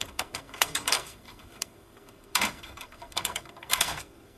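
Irregular sharp clicks and knocks of a thin circuit-board strip being lifted and pulled off the connectors of LED backlight strips on a TV's sheet-metal back panel. The loudest click comes about two and a half seconds in, with a quick run of clicks near the end.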